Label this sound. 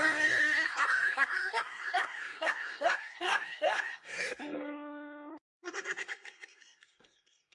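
laughter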